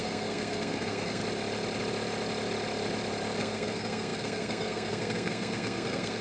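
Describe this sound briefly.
50cc two-stroke scooter engine running at a steady raised idle while its carburettor's mixture screw is backed out a quarter turn at a time. The mixture is being leaned from rich, with the engine speed held steady, to find the point where the revs drop from too much air.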